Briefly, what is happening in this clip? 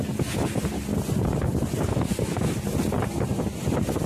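Wind buffeting the microphone on a motorboat running fast across open sea, over the engine's steady low hum and the rush of water along the hull.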